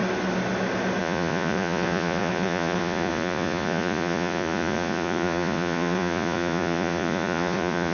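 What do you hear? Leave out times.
Brass-melting induction furnace running with a steady, loud hum made of several constant tones.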